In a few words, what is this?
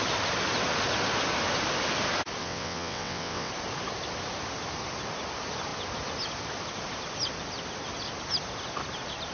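ambient noise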